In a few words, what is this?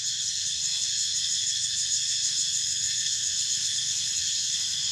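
insects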